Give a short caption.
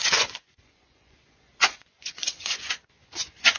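Plastic packaging and zip-lock bags crinkling and rustling as items are handled and packed into a travel organiser bag, in irregular bursts with sharp clicks and taps and short pauses between.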